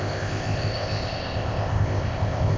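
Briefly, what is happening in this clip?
Airplane engines running with a continuous low drone.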